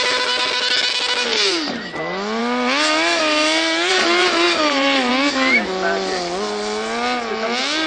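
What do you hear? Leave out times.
Sport motorcycle engine revving hard, its pitch swinging up and down as the rear tyre is spun in a smoking burnout.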